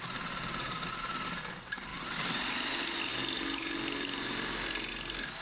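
Cordless drill running, boring into dry reef rock with a masonry bit; its tone shifts about halfway through.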